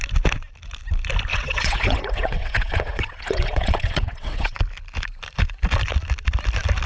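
Fast, muddy whitewater river sloshing, gurgling and splashing right at the microphone, in loud irregular surges.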